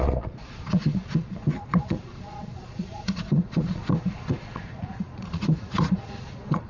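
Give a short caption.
A cleaver slicing firm green mango on a round wooden chopping board.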